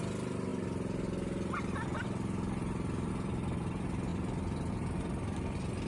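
A motor vehicle's engine running steadily at an even speed, with a few short high chirps about two seconds in.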